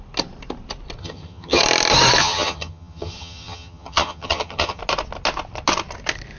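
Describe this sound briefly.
Impact wrench running lug nuts on or off a truck wheel in five short bursts, with lug nuts and tools clinking between them.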